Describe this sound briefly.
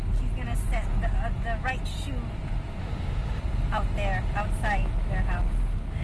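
Car engine running, heard inside the cabin as a steady low rumble, with voices and laughter over it.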